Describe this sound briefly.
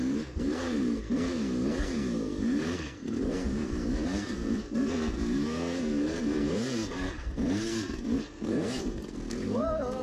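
Yamaha YZ250 two-stroke dirt bike engine revving up and down over and over, the throttle worked in short bursts as the bike claws up a steep hill.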